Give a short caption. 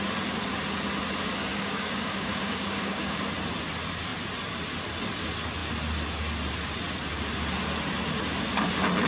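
Kobelco SK200 excavator's diesel engine running steadily under load as the bucket works in a rushing, stony river, with the rush of water and a few brief knocks.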